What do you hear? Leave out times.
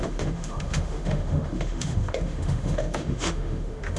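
Din of a mock melee: many voices shouting at once, with frequent sharp knocks of weapons striking shields and wood.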